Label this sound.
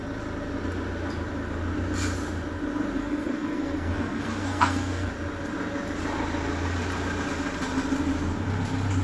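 pry tool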